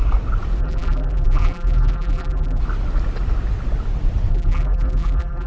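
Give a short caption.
Canoe paddling on a lake: the paddle repeatedly dipping and pulling through the water, with splashes, drips and water washing along the hull, over a steady low rumble.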